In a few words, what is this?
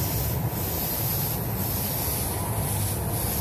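airbrush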